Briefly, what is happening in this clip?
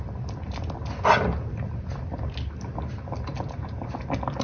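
A metal ladle scooping thick lentil soup from a pot and pouring it into a ceramic soup plate: soft wet slopping, with three sharper clinks of the ladle against the pot and plate.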